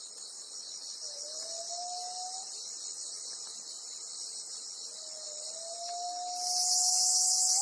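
Cicadas singing in a dense, finely pulsing drone that grows suddenly louder near the end. Beneath it, two faint long whistled tones rise slowly in pitch.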